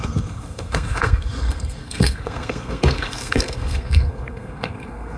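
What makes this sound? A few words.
footsteps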